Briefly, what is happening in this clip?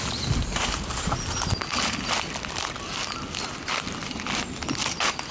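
Footsteps in sandals crunching on dry leaf litter, with plants brushing and crackling as they push through jungle undergrowth; irregular sharp crackles throughout.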